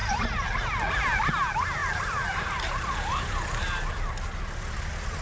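Ambulance siren in a fast yelp, its pitch sweeping rapidly up and down over and over, fading out about four seconds in as the ambulance van drives past. A steady low rumble of traffic runs underneath.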